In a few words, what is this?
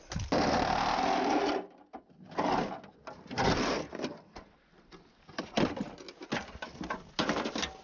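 debris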